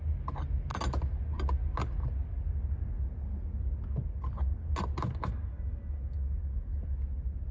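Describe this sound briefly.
Metal clinks and clicks of an open-end wrench working a brass quick-connect air coupler tight into a compressor air tank.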